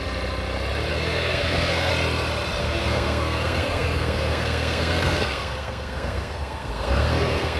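Motor scooter's small engine revving hard while the scooter is stuck in soft mud and the rider tries to drive it out. The revs ease off about five and a half seconds in and pick up again near the end.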